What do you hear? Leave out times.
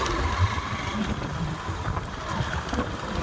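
Motorcycle on the move: steady engine and road noise with wind rushing over the microphone.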